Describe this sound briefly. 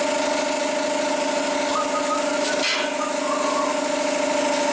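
Impact wrench hammering in a string of short bursts on the roll-bar bolts.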